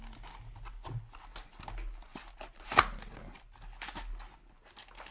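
Hands tearing open a foil trading-card pack wrapper and handling the cards inside: scattered crinkling and rustling, with one sharp, loud crackle about three seconds in.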